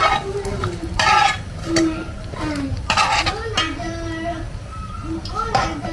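Metal slotted spatula clinking and scraping in a metal frying pan as fried plantain snacks are lifted out of hot oil, with short bursts of sizzling.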